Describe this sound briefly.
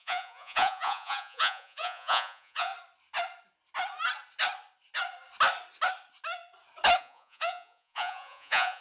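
Cavalier King Charles Spaniel barking at a watermelon.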